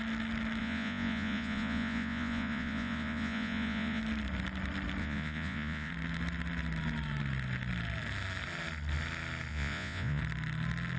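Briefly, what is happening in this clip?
Yamaha Apex snowmobile's four-stroke four-cylinder engine running at trail speed under the rush of wind and track noise.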